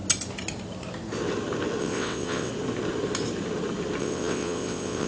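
A few light clicks of chopsticks against a bowl, then from about a second and a half in a steady low rush from a pan of spicy hot-pot broth cooking on a portable gas stove, with a few light clinks.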